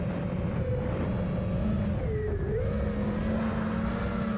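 Brushless motors and propellers of a 5-inch FPV quadcopter (iFlight Nazgul Evoque 5 on a 4S battery) whining steadily in flight, over a rush of air. About halfway through the pitch falls as the throttle comes off, then climbs back.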